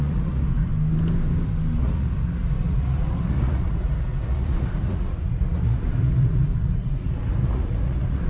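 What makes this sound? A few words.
haul truck engine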